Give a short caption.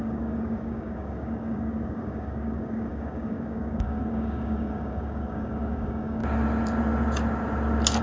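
Steady low hum of a running computer.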